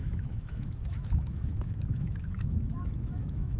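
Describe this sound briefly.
Wind buffeting an outdoor camera microphone: a steady, fluctuating low rumble.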